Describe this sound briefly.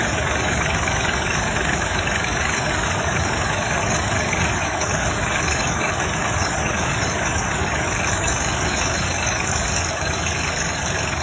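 Crawler-mounted water well drilling rig running steadily: engine noise mixed with the hiss and rush of water and air spraying from the drill head.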